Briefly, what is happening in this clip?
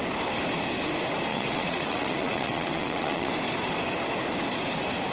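Hanshin 8000-series electric train passing through a station at speed without stopping. A low steady rumble is heard as it approaches.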